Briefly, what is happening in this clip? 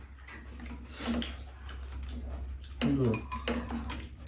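Spoons and chopsticks clinking and scraping against ceramic bowls on a metal tray as two people eat soup and side dishes, in irregular short clicks.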